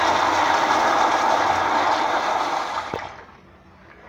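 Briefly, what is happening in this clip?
Kohler Anglesey flushometer toilet flushing.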